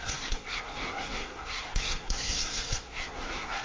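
Whisk scraping quickly and hard around a saucepan of velouté sauce, breaking up chunks of roux that have been stirred in. There are a couple of louder knocks about halfway through.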